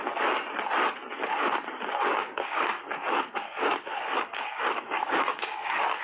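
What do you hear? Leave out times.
Shaved ice dusted with matcha powder being chewed right at a lapel microphone.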